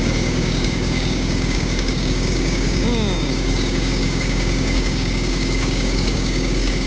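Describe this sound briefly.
Allis-Chalmers WD-45 tractor engine running steadily as the tractor drives along.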